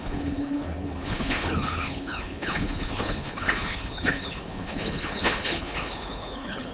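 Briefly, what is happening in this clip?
Black-naped orioles flapping their wings as they fly between perches in an aviary, with runs of short falling bird chirps throughout. The keeper takes the birds to be in breeding condition.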